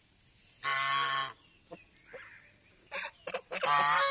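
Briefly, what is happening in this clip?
A flock of domestic geese honking.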